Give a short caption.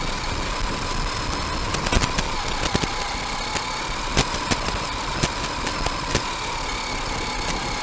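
Onboard sound of an RC buggy's electric drivetrain as it drives across grass: a steady motor and gear whine that drifts up and down in pitch with speed.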